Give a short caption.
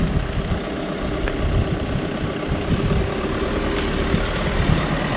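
Street traffic: a motor vehicle's engine running close by, over a steady wash of traffic noise and an uneven low rumble.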